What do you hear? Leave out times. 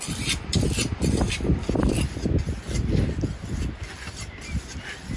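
Knife cutting raw bone-in meat on a wooden cutting board.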